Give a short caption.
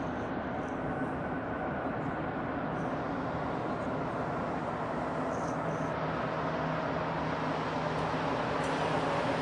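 Rubber-tyred Montreal Metro train, the older MR-63 model, approaching and pulling into the station.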